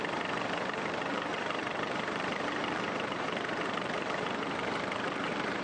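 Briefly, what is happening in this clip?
Vintage tractor engine running steadily under load while pulling a mounted plough, heard from close alongside.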